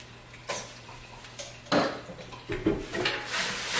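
Small objects being handled: a single sharp knock about two seconds in, then soft, irregular clattering and rustling.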